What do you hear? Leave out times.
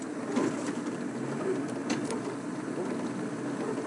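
Open safari game-drive vehicle's engine running as it drives off along a dirt track.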